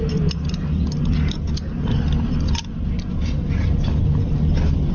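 Irregular light clicks and clinks of a stack of Honda Supra clutch friction plates knocking against each other as they are handled and oiled before fitting.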